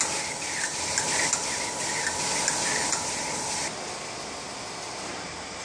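XY-TQ-G high-speed toilet-paper colour-gluing slitting machine running, the tissue web feeding over its rollers with a loud, steady mechanical noise. A steady whine and a regular beat run with it and stop about four seconds in, leaving the steady running noise.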